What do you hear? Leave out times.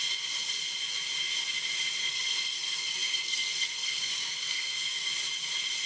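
F-15E Strike Eagle jet engines running at ground idle: a steady high-pitched whine over a rushing noise.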